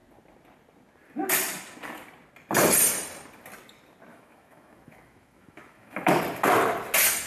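Sword blows and clattering armour during a sparring exchange, with stamping footwork: a sharp hit about one and a half seconds in, a longer clash about three seconds in, then a quick flurry of several hits near the end.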